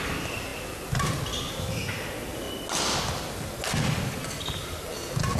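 Badminton rally: sharp racket strikes on the shuttlecock, one about two and a half seconds in, another a second later and one near the end. Between them, dull thuds of players' feet landing and lunging on the court floor, with short squeaks of shoes.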